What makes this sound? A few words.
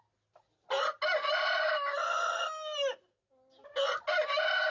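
rooster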